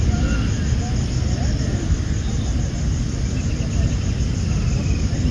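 Crickets trilling in a steady, fast-pulsing evening chorus over a low rumble of open-air background noise, with a few faint short calls scattered through it.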